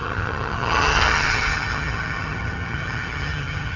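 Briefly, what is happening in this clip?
Highway traffic passing close by.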